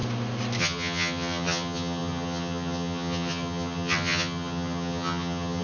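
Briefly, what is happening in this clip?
Steady low mechanical hum.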